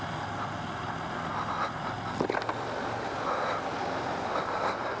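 KTM 790 Adventure R's parallel-twin engine running at a steady pace under way, mixed with a steady rush of wind and road noise. A couple of short knocks sound about two and a half seconds in.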